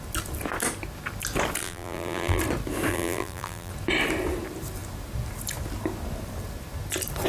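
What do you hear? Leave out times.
Close-miked mukbang eating sounds: a man chewing fufu and efo riro, with many short wet smacks and clicks of the mouth.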